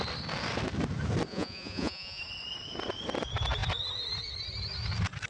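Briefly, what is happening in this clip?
Aerial fireworks display played backwards: two long whistles from whistling shells glide upward, mixed with bangs and crackling that swell in and stop abruptly.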